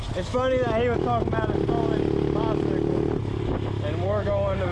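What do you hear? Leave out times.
Honda CRF50's small single-cylinder four-stroke engine pulling the bike along at a nearly steady pitch, heard from on the bike.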